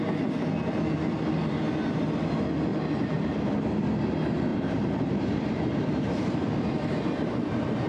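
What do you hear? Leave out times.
Double-stack intermodal container cars of a freight train rolling past close by, a loud, steady noise of steel wheels running over the rails.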